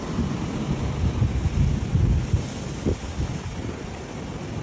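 Heavy thunderstorm rain falling steadily, with gusting wind buffeting the microphone.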